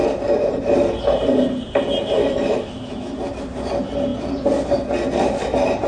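A hand-held grinding stone rasping back and forth over the base of a fully cured cement flower pot, in uneven repeated strokes, grinding down rough, bumpy spots on the dry cement.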